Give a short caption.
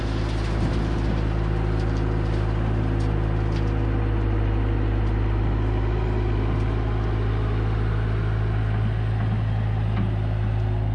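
Bobcat T250 compact track loader's diesel engine running steadily under work.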